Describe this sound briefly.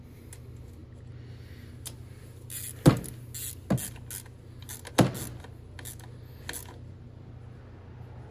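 Hand tools working the valve cover bolts on a four-cylinder engine: a few sharp metallic clicks and knocks.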